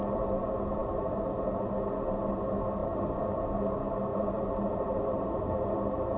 Water running through apartment building pipes and plumbing
I was in my sound booth (a walk in closet) recording voice overs when someone in an adjacent room or apartment used water in a bathroom. Sounds to me like the start of water flow after a toilet flush and then a separate water flow starting in the sink as the person washed their hands.
Recorded on a Neumann TLM 103 microphone through a Zoom H6 interface.
drain, water-pipe, sewage, field-recording, apartment-building, plumbing, pipes, flow, water, pipe, water-flow, urban